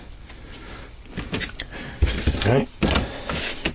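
Thin laser-cut wooden rack parts being handled and set down on a desk: scattered light clicks and taps of wood on wood and on the tabletop, with a few firmer knocks.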